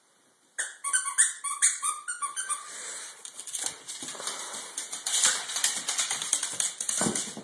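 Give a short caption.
Small dog chomping a rubber squeaky toy, setting off clusters of quick squeaks again and again, between stretches of scrabbling and clicking on a hardwood floor.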